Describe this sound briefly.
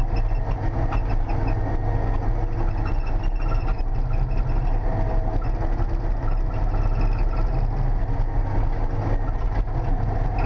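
Large diesel engine of an earthmoving machine running steadily under load, heard from inside the operator's cab: a constant low drone with no pauses.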